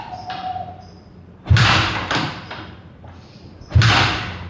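Kick-starter of a Yamaha automatic scooter kicked slowly twice, about two seconds apart. Each kick spins the engine over briefly with a clatter that fades away, and the engine does not fire. The ignition is off: this is cranking after long storage to get oil to the piston.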